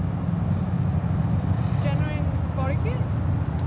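Steady low rumble of vehicle traffic and running car engines, with faint voices of people in the background about halfway through.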